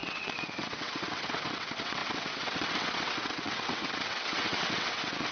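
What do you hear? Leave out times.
Firework fountains spraying sparks with a dense, steady crackling hiss.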